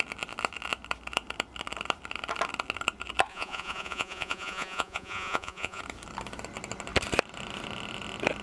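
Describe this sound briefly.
Battery-operated smoke puffer's small fan whirring steadily as it puffs smoke at a gas water heater's draft hood for a draft test. Scattered clicks and knocks from handling.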